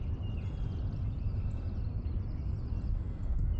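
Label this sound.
bird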